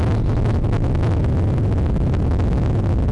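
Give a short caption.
Bell UH-1 Huey's gas turbine engine and two-blade main rotor running on the ground, heard from inside the cockpit as a loud, steady noise with a heavy low hum.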